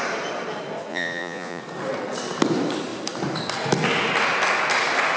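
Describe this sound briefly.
Table tennis rallies: a celluloid-type ball clicking in quick succession off bats and table, over voices echoing in a sports hall.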